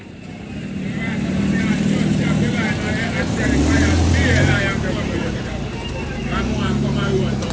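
Motor vehicle engines running by on the street, the low hum swelling to its loudest about three and a half seconds in, easing off, then rising again near the end.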